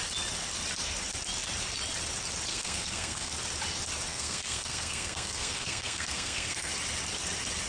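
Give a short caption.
Steady rain, with many separate drops striking leaves close by over an even hiss.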